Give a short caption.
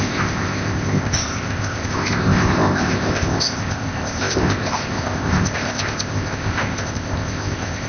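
A loud, steady low rumble of noise with a few faint crackles, picked up by a phone microphone.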